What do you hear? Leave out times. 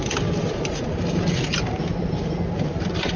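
A few scattered sharp clicks and light rattles over a steady low hum.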